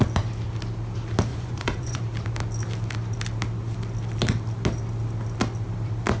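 A cat digging at a rug with its front paws: irregular soft scratches and clicks of claws catching on the fabric, over a steady low hum.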